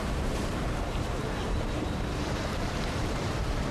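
A motorboat running, its engine sound mixed with rushing water and wind buffeting the microphone, all at a steady level.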